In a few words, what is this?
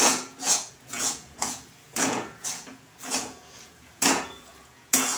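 spatula in pan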